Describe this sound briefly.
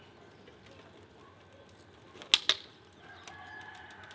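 Dry brushwood snapping and crackling as it is pushed into the fire of a clay tandoor oven.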